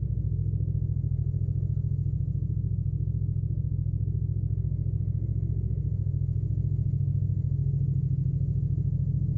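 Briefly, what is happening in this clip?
Yamaha MT-07 (FZ-07) 689 cc 270° parallel-twin engine and exhaust at low speed in a low gear, with small rises and falls in revs as the throttle is worked.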